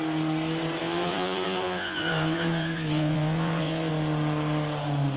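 Car doing a burnout: engine held at high revs, its pitch slowly falling, over the squeal and hiss of spinning tyres.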